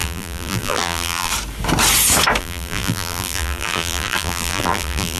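Pages of a paperback picture book being turned by hand: a paper rustle and swish, followed by a few soft taps of the pages and cover settling.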